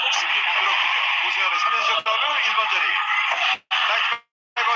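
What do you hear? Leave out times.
Arena crowd at a volleyball match heard through a TV sports broadcast: many voices at once, steady throughout.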